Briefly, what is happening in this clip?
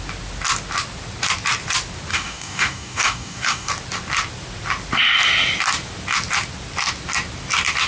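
Plastic puzzle cube being turned by hand in quick, irregular clicks of its layers, as when scrambling.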